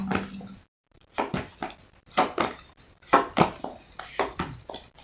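Tarot cards being shuffled by hand: a run of short, soft flaps and rustles, about two a second, stopping suddenly near the end.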